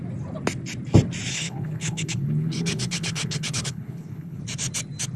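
Small metal carburetor parts being handled and sprayed with aerosol carburetor cleaner: a sharp knock about half a second in, a short spray hiss, then quick runs of clicks and rattles.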